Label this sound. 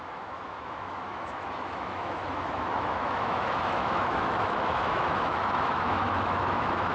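vehicle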